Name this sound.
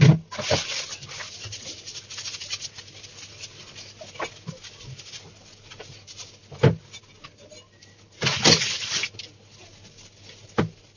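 sink water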